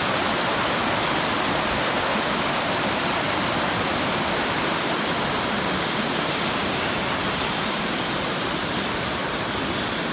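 Swollen river rushing over rocks and rapids: a steady, even rush of water.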